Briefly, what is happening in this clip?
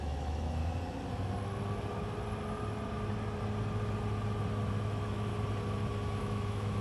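Caterpillar D6R XL crawler bulldozer's diesel engine running steadily under load while the machine works soil.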